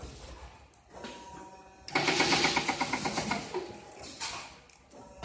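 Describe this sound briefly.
Spiral center tube making machine (PLJY-75-II) running through its work cycle.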